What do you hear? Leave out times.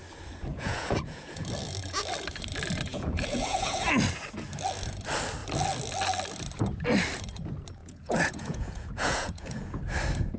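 Large Shimano Stella spinning reel under heavy load as a big fish is fought: ratcheting, clicking reel noise from the drag and the gears as line is fought for and the handle is cranked.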